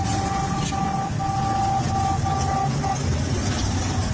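Motorcycle engines rumbling steadily as a large group of bikes rides past, with a high tone sounding in short, evenly repeated pulses over them.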